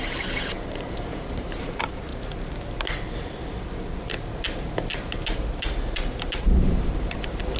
Sound effects > Other mechanisms, engines, machines
20250515 1547 camera phone microphone
recording, atmophere